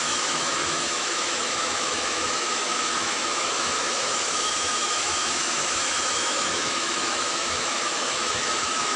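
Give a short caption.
Hand-held hair dryer running steadily as it blow-dries hair: a constant rush of air with a steady high whine through it.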